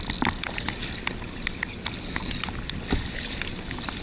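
Kayak paddle working in the water beside a sit-on-top kayak: a scatter of small sharp splashes, drips and knocks, the two loudest about half a second in, over a low wash of water and wind.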